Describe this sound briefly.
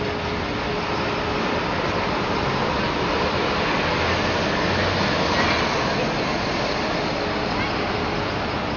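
Single-deck diesel buses pulling past at low speed: engine running and tyre noise over steady town traffic, with a steady low hum underneath. The noise swells a little as each bus passes.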